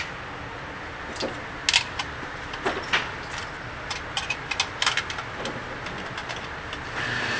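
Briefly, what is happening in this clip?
Sharp cracks and clicks on an indoor shooting range.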